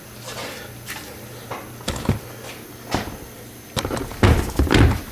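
Handling knocks and clunks at a workbench: a few light knocks, then two heavier thumps about four and a half and five seconds in.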